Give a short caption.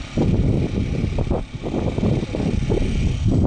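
Radio-controlled model airplane's motor droning faintly aloft, under loud gusts of wind rumbling on the microphone.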